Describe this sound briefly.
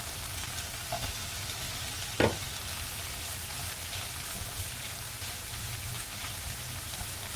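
Sliced onions, red peppers and carrot sizzling steadily in a frying pan while a silicone spatula stirs them.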